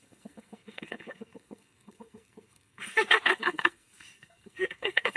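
Chickens clucking: a soft, rapid run of low clucks, then two louder bursts of quick, higher clucking about two and a half seconds in and near the end.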